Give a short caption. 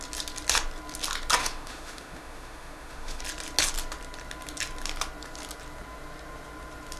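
Foil wrappers of 2017-18 Panini NBA Hoops card packs being handled and torn open, crinkling, with irregular sharp crackles. A faint steady tone sits underneath.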